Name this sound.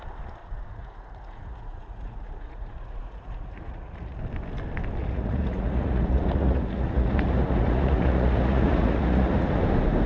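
wind noise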